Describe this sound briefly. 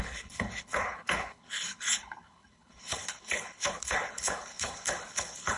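Chef's knife chopping on a wooden cutting board.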